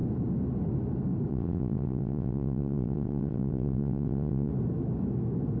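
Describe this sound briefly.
Steady cabin noise of an Airbus A330-300 airliner in flight: engine and airflow noise heard from inside the cabin.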